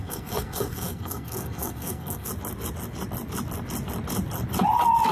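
Manual pocket chainsaw, a chain pulled back and forth by strap handles, cutting through a fallen tree branch in a steady run of quick rasping strokes. About four and a half seconds in, a siren starts and holds.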